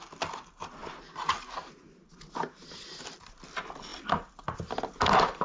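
Plastic clicking, knocking and rustling as a replacement brush roll is pressed down into the base of a Bissell Power Force Helix upright vacuum, with a louder cluster of knocks about five seconds in as one end of the roll seats.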